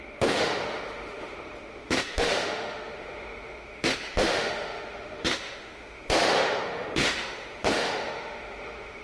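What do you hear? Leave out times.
A 200-gram consumer firework cake with willow and strobe effects firing shot after shot.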